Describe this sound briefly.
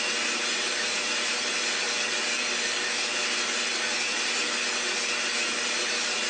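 Iroster600 roasting machine running steadily mid-roast: an even motor and fan whir with a steady hum and no cracks or pops.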